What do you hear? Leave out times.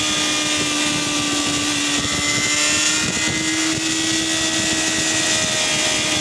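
2008 Yamaha FZ6's inline-four engine through an Arrow exhaust (cat-replacement tube and slip-ons), running at high revs under way. The revs climb.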